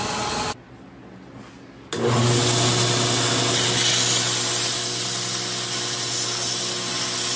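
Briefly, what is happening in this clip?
A bandsaw runs and cuts through a block of wood, heard in several separate stretches as a circle is cut out.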